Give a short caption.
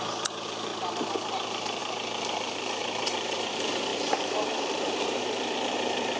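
An engine idling steadily, its low hum shifting slightly a few times, with indistinct voices in the background.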